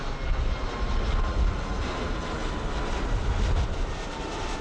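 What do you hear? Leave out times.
Airbus A220 twin-jet airliner taking off and climbing overhead at full thrust. A steady engine roar with a deep rumble and a fan whine that slowly falls in pitch as the jet passes over.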